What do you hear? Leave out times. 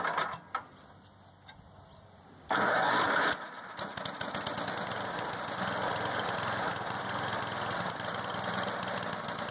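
Snapper 824 snowthrower's 8-horsepower engine being started with its plug-in electric starter.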